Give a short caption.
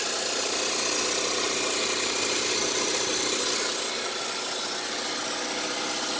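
Suzuki SJ410's F10A one-litre four-cylinder engine idling steadily, turning the new home-made double crankshaft pulley, which the owner finds runs smooth with no vibration.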